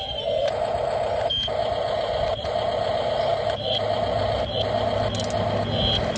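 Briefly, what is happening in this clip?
Electric drive motors and gearboxes of a Double E 561 1/16-scale RC excavator whining steadily as the boom and bucket move, with a few short high beeps and light clicks in between.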